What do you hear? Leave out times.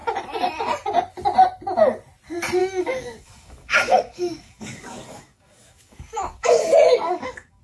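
A baby laughing in repeated bursts.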